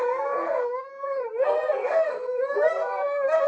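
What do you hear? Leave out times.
Two Alaskan malamutes howling together: one holds long, slowly falling low notes while the other's howls waver higher.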